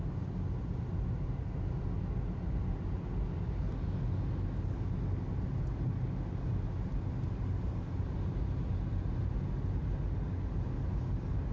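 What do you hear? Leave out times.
Steady road noise inside a car cruising on a wet motorway: a continuous low rumble of tyres and engine.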